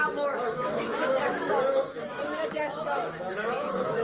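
Several voices talking over one another at once, too indistinct to make out: a room full of people speaking and praying aloud.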